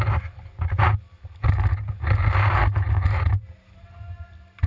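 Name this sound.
paintball marker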